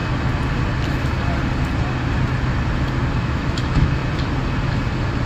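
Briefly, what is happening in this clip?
Steady low rumble of fire engines running at a building fire, with a constant engine hum underneath.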